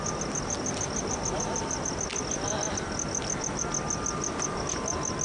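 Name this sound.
insect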